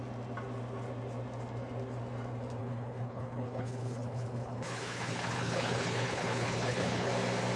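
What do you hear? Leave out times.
Food sizzling in a frying pan over a steady low hum.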